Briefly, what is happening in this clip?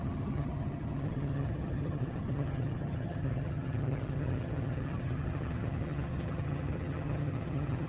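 Heavy farm machinery running steadily: a Case 435 skid steer's diesel engine and a belt conveyor loading silage into a trailer, a constant low engine drone.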